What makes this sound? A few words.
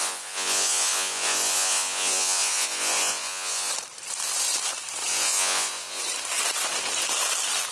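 leaves rustling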